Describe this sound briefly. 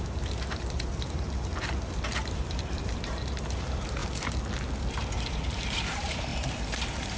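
Open cooking fire crackling faintly: scattered sharp pops and crackles over a low steady rumble.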